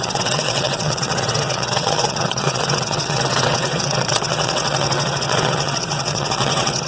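Scroll saw running steadily, its thin reciprocating blade cutting through a wooden workpiece, a faint, even buzz.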